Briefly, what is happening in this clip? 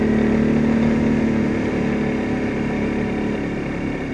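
Quad bike engine running while riding, with road and wind noise.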